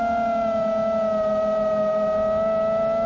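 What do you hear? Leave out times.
Brushless motors of an iFlight Titan XL long-range FPV quadcopter whining steadily in flight, the pitch sliding gently down.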